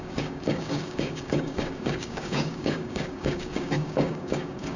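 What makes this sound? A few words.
kitchen utensil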